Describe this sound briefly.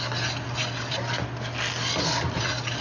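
Stainless steel ladle stirring and scraping red curry paste into sizzling coconut milk in a steel wok, the paste being fried in the coconut milk as the first stage of a Thai red curry.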